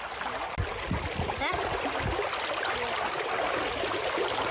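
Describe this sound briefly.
Shallow pond water splashing and sloshing as hands grope inside a bamboo polo fish trap held down in the water, with a few sharper splashes now and then.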